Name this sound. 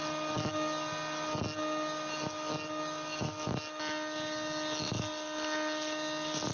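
jointer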